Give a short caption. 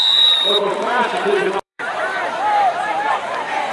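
Football crowd in the stands shouting and cheering through a play, many voices at once.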